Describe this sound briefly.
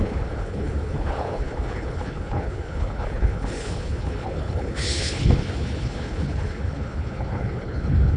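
A train standing at the station gives a steady low rumble.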